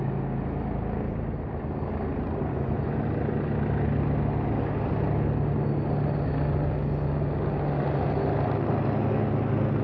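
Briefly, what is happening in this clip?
Helicopter approaching to land, heard from a distance: a steady drone of rotor chop and engine.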